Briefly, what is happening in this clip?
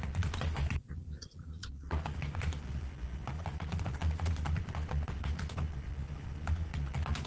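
Computer keyboard being typed on, a quick irregular run of key clicks picked up through a participant's microphone on a video call, over a low hum.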